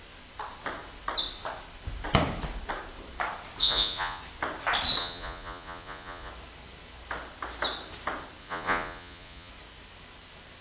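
Table tennis rally: the ball clicking off the paddles and bouncing on the table in a quick irregular series, with a few short high squeaks, then stopping about nine seconds in as the point ends.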